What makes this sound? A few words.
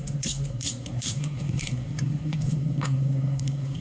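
scissors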